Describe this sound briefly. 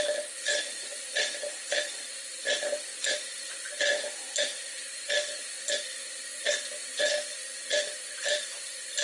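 Cotswold Heritage model beam steam engine running slowly on live steam.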